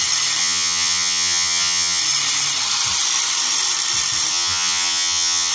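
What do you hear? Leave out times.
Electric angle grinder with a sanding disc running steadily, resurfacing the worn valve-contact tips of a Nissan TD27 diesel's rocker arms.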